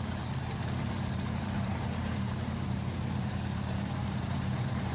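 Drag-racing car engine idling steadily at a low pitch.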